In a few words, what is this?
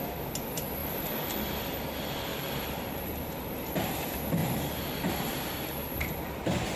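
hex key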